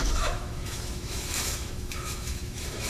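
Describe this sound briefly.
Toiletry bottles being handled on a bathroom counter.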